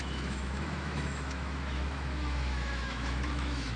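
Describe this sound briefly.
Avant compact loader's engine running steadily as it drives and pushes snow with its front snow blade, with a broad scraping, rushing noise over the low engine drone.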